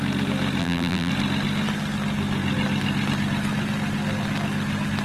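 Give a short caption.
Off-road 4x4's engine running steadily at low revs, near idle.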